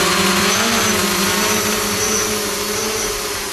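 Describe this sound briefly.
DJI Mavic Pro quadcopter's propellers whining as it hovers and manoeuvres.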